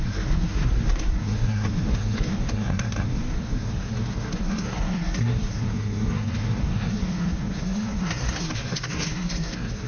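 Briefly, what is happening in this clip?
Nissan Patrol Y60's 2.8-litre turbodiesel engine heard from inside the cab while driving off-road, running steadily under load.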